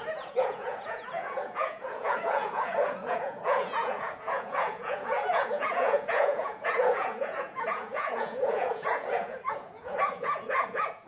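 Puppies yipping and barking in a rapid, unbroken stream of short, high calls, several voices overlapping.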